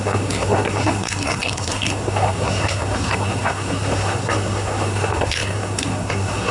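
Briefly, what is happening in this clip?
Close-miked mouth sounds of a man chewing a handful of rice with sambal petai and fried egg: many short wet clicks and smacks, with some crunching, over a steady low hum.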